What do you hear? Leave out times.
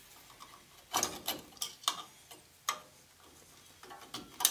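Metal clinks and clicks of steel drum-brake hardware: a shoe hold-down spring and retainer being pressed and twisted onto its pin with locking pliers, and the brake shoe shifting against the backing plate. It comes in short clusters of clinks.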